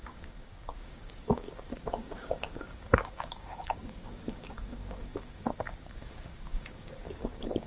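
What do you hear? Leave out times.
Close-miked eating: soft, wet chewing and lip smacks of a person eating strawberry soufflé pudding with whipped cream off a spoon, with sharp little clicks scattered irregularly throughout.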